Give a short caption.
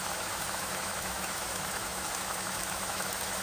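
Semolina-coated jackfruit slices frying in hot coconut oil: a steady bubbling sizzle.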